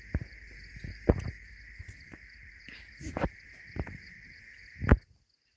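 Steady drone of insects, with a lower and a higher band of sound, broken by several sharp knocks. The loudest knock comes about five seconds in, and the sound then cuts out suddenly.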